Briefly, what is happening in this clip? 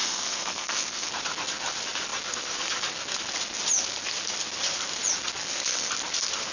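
Boxer dog panting as it sniffs around, with faint small crackles over a steady hiss.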